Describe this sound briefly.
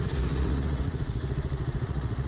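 Motorbike engine running steadily while riding slowly through congested traffic.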